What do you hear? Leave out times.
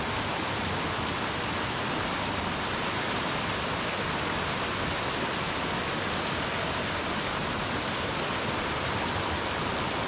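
A waterfall and a rocky mountain creek rushing, a steady, unbroken roar of water.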